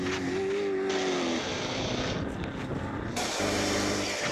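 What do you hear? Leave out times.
Off-road race car engines running hard at high revs, in quick cuts.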